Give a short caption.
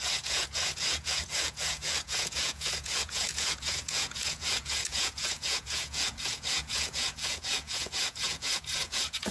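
Homemade bushcraft buck saw, a 21-inch saw blade in a wooden frame tensioned with cordage, cutting through a branch in fast, even back-and-forth strokes.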